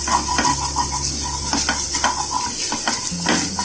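A spoon stirring and scraping a sizzling mix of butter, ginger-garlic paste and red chilli powder in a pan, with frequent irregular knocks of the spoon against the pan over a steady frying hiss; the loudest knock comes about three and a half seconds in.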